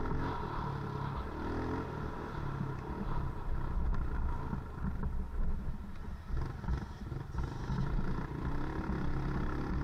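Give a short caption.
Dirt bike engine running and revving unevenly as it rides over a motocross track, with occasional sharp knocks from the bumps.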